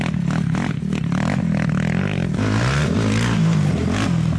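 Race quad (ATV) engine revving hard as it rides past close by, its pitch climbing and dropping as the rider works the throttle.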